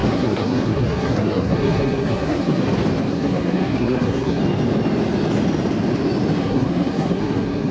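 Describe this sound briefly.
Freight train led by five BNSF GE diesel-electric locomotives (an ET44C4, ES44C4s, an ES44DC and a Dash-9). The locomotives approach with a steady hum that grows louder.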